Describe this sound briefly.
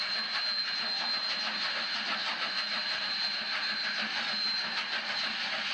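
Union Pacific 3985, a 4-6-6-4 Challenger steam locomotive, heard at close range: a loud, steady hiss of steam and running noise without distinct exhaust beats.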